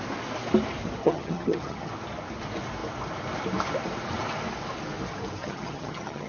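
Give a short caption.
Sailboat under way at sea: a steady rush of water along the hull and wind.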